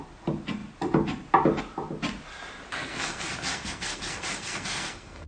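A chisel scraping excess glue off the edge of a wooden newel post at the stair foot in a run of short strokes, then a damp rag wiping along the wooden bottom step from about two and a half seconds in.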